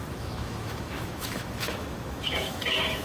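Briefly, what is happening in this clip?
Light metal clinks and knocks from handling a charcoal kettle grill, its lid and grate, over a steady hum.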